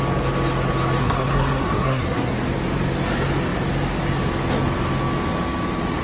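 A forklift engine running steadily as it drives with a load, over a steady machine hum. A thin high whine runs through it and drops out for about two seconds midway.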